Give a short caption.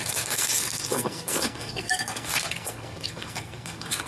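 Close-miked eating sounds: chewing and slurping.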